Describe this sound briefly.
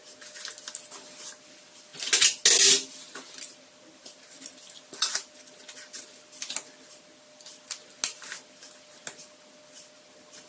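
Steel surgical instruments being handled: scattered clicks of forceps and hemostat ratchets and snips of surgical scissors.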